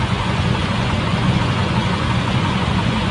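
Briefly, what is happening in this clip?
Homemade magnet-coupled crankshaft machine, driven by small DC electric motors, running steadily with a continuous mechanical hum and whirr.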